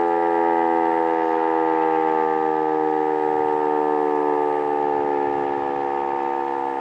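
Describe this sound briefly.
Electromechanical fire-station siren winding down: one continuous tone whose pitch falls slowly and steadily as it gradually gets quieter.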